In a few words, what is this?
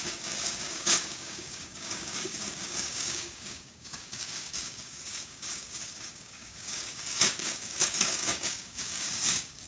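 paper wrapping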